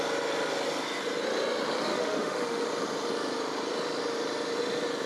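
Four-wheeler (ATV) engine running steadily while riding, a constant hum that wavers slightly in pitch.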